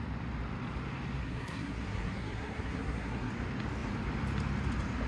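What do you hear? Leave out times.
Steady low rumble of road traffic that slowly grows louder, with a few faint clicks.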